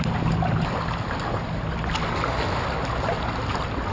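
Water lapping gently at a rocky shoreline as steady outdoor noise, with a couple of faint clicks near the start.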